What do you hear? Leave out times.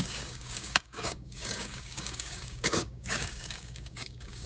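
Hands pressing, stretching and poking a thick, airy snow-fizz and cloud-cream slime, giving irregular bursts of soft, crunchy, sizzly crackling with each press.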